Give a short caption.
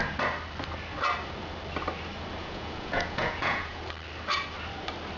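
A small pocketknife's blade being tapped down through the lid of a steel tin can, a series of sharp metallic taps coming singly and in quick runs of two to four as the lid is cut open.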